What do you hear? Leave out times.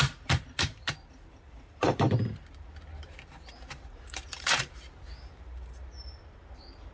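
Hammer and chisel knocking out the sawn waste of a half-lap joint in a treated 4x4 fence post.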